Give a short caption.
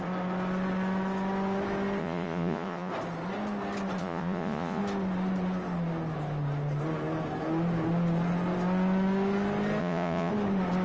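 Peugeot 206 RC rally car's 2.0-litre four-cylinder engine heard from inside the cabin, driven hard on a stage. It revs up and drops back over and over, its pitch rising and falling, with several sudden drops.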